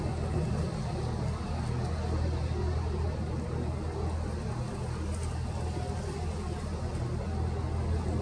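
Steady low rumble of a Boeing 787-9 airliner's jet engines on approach, heard from the ground as a constant hum with a broad roar above it.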